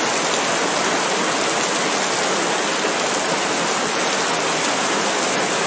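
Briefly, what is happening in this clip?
Steady, heavy rain: a dense, even hiss with no thunder.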